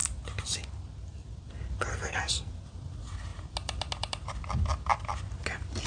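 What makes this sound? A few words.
plastic tapping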